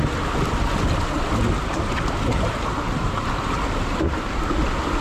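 Steady rush of water running down a tube water slide, with wind buffeting the microphone, and a single thump about four seconds in.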